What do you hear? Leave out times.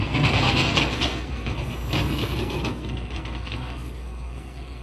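Spinning fishing reel being cranked.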